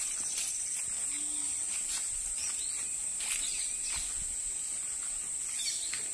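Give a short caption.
Rural outdoor ambience: a steady high-pitched insect drone with a few short bird chirps, over irregular soft crunches and rustles of cows tearing and chewing grass.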